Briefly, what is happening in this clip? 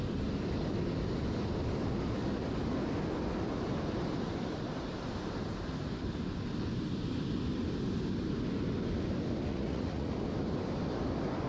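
Ocean surf breaking and washing up a sandy beach, a steady rush that swells and ebbs with each wave.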